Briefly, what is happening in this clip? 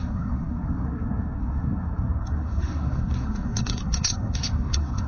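Steady low rumble.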